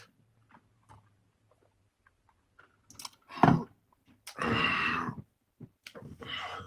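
A man drawing on a cannabis blunt: a run of breathy puffs and drawn breaths with faint clicks between. The loudest drags come about three and a half and four and a half seconds in.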